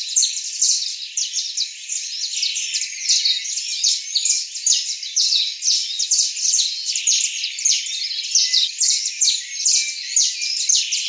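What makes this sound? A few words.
birds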